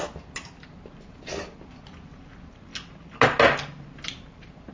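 A person eating ramen noodles from a bowl with chopsticks: short slurps and chewing. About three and a half seconds in, the ceramic bowl comes down on the glass tabletop with a couple of sharp clacks, the loudest sound, and a lighter clack follows.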